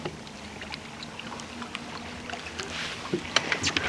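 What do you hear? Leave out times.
Water lapping against a boat hull, with a faint steady hum underneath.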